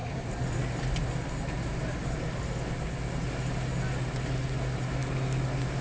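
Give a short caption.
Moving road vehicle with engine drone and rushing road and wind noise.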